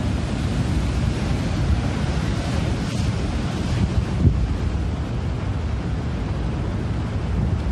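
Wind buffeting the microphone over the steady rush of storm surf, with one brief low thump a little past halfway.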